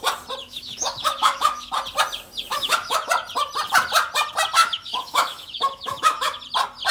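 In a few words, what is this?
hen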